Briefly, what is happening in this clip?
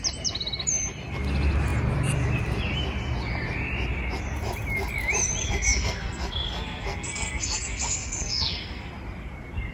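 Several birds chirping and trilling at dawn as they wake up: short high chirps and quick rattling trills throughout.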